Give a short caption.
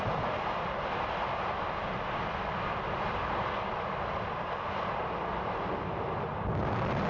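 Engines of a Soyuz-U rocket at launch.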